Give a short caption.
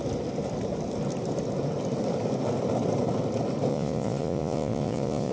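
Skateboard wheels rolling steadily over rough asphalt.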